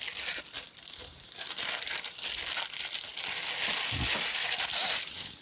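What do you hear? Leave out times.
Thin plastic fish bag crinkling and rustling as it is handled at the tank to let the fish out.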